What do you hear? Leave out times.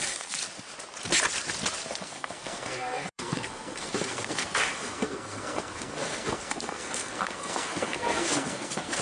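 Indistinct voices of a group of people walking outdoors.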